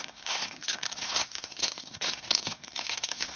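Foil trading-card pack wrapper crinkling and rustling in irregular bursts as the pack is pulled open and the cards slid out, dying away near the end.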